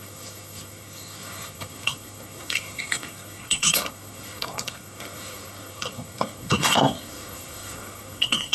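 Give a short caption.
Heavy metal weight blocks being set down and stacked, clinking and knocking against each other.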